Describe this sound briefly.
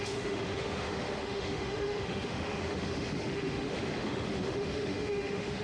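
Freight locomotive air horn blowing a chord.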